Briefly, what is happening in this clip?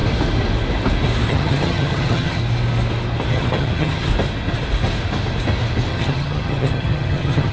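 Norfolk Southern coal train's hopper cars rolling past, steel wheels running on the rails with a steady, continuous sound.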